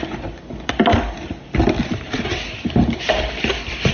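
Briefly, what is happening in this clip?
Cardboard shipping box being cut and pulled open by hand: irregular scraping, tapping and knocks of cardboard and tape.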